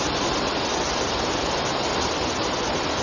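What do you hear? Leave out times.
Steady, even rainfall hiss.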